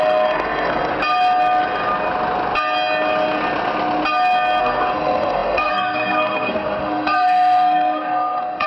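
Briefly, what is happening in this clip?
Peal of three swinging church bells tuned in C4, ringing the signal for weekday mass.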